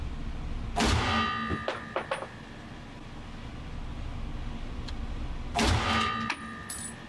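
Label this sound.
rifle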